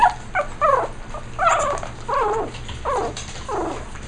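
Young Japanese Chin puppies barking: a string of short, squeaky calls that rise and fall in pitch, about two a second.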